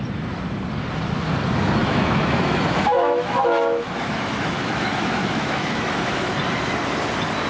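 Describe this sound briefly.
Freight train passing close by.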